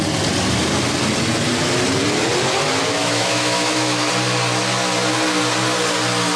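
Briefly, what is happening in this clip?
Mini rod pulling tractors' engines on a sled pull.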